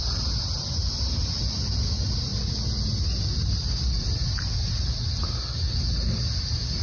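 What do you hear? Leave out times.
A steady, high-pitched chorus of insects chirring without a break, over a low rumble.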